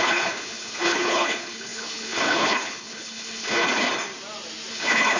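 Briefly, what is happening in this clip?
Underground hydraulic drill rig running with a steady hiss and hum.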